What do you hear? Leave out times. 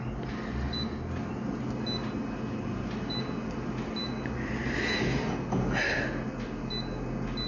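Photocopier touchscreen giving short, high key beeps as its settings are tapped, about nine in all at irregular spacing, over the machine's steady low hum.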